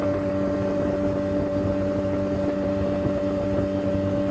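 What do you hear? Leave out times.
Motorboat engine running at a steady drone, heard from on board.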